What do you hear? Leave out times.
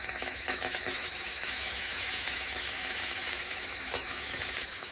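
Hilsa fish pieces shallow-frying in hot oil in a wok: a steady sizzling hiss full of small crackles, swelling louder now and then.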